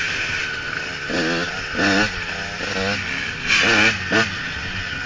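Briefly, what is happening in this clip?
Dirt bike engine revving up and down through the gears while riding a bumpy trail, heard from the rider's helmet. Sharp knocks and thumps break in now and then.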